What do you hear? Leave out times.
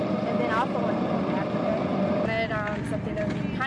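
A woman talking, her words partly buried under a loud, steady noise that runs throughout, with a thin steady tone in it.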